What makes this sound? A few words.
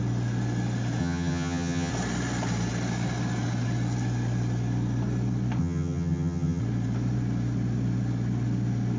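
excavator engine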